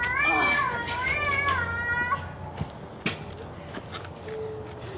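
A child's high-pitched, wavering squeal, held for about two and a half seconds, followed by a few light clicks and knocks.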